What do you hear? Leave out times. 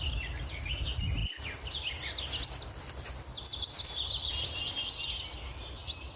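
Small songbirds singing, with quick high chirps and falling trills that come and go in bouts, over a low steady rumble.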